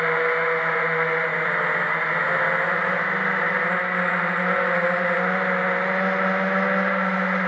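A homebuilt FPV quadcopter's electric motors and propellers whirring steadily, picked up by its onboard camera, the pitch drifting slightly up and down with the throttle.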